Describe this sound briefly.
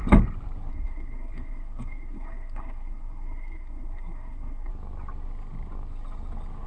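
Steady wind and water noise around a small drifting fishing boat, broken by a few loud knocks on the boat.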